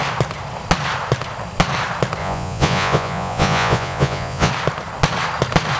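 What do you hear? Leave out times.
A 140-shot consumer firework cake (Happy Power 140's) firing in rapid succession.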